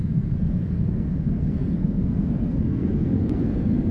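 Steady low drone of an aircraft engine, a continuous rumble with no breaks.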